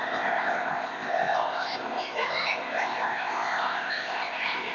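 Spectators in a gym chattering and calling out, many voices overlapping, with a few higher, rising shouts around the middle.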